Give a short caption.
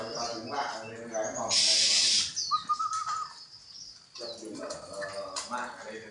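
Caged spotted doves cooing.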